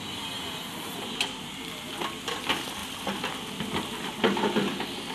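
SANY crawler excavator dumping a bucketload of earth and stones onto a pile, over the steady running of its engine. The falling soil and rocks clatter and thud irregularly from about a second in, heaviest near the end.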